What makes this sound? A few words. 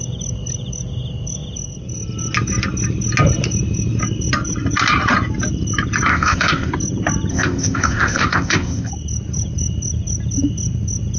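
cricket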